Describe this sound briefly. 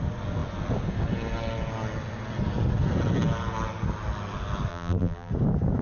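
Racing motorcycle passing on the circuit.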